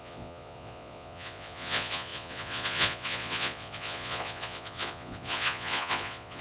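Baking parchment crinkling and rustling as it is folded and wrapped by hand around a joint of meat, starting about a second in.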